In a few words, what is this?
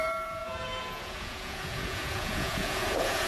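metro train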